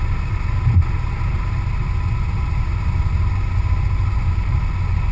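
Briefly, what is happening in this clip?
A vehicle drives at speed, with a steady low rumble of engine, road and wind noise on a camera mounted on the vehicle.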